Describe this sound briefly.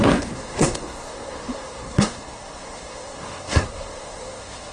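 A series of knocks and bumps.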